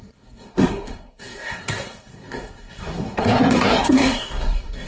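A knock and some clattering in a small bathroom, then from about three seconds in a louder steady rush of water, as at a bathtub.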